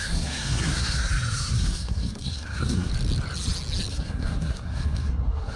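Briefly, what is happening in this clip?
Wind buffeting the microphone.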